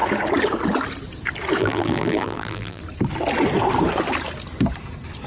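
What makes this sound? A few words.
paddle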